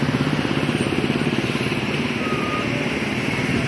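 A motor vehicle's engine running, a rapid low pulsing that is a little stronger in the first second and then steady.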